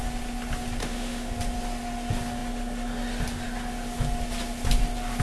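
Electric potter's wheel motor humming steadily, with a few faint knocks and clicks of tools being handled.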